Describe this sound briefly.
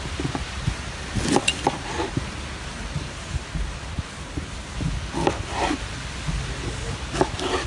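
Kitchen knife slicing a raw quince on a wooden cutting board.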